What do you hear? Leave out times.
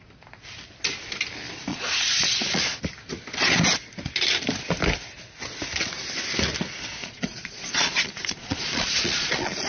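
Cardboard shipping box being handled and opened: several knocks and thumps against the box.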